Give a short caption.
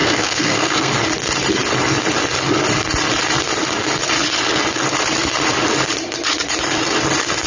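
Stick-welding (shielded metal arc) arc crackling and sputtering steadily as a bead is run, with a few brief drop-outs.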